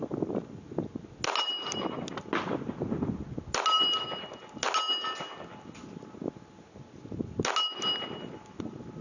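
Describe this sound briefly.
About a dozen pistol shots from a Walther match pistol firing reloaded rounds primed with CCI 400 small rifle primers.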